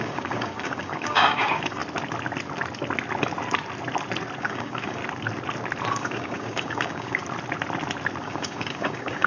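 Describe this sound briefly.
Thick chilli sauce bubbling and popping with small crackles as chicken pieces simmer in a wok on a gas burner.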